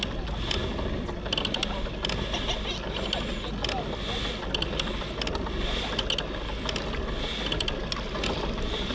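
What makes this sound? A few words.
mechanism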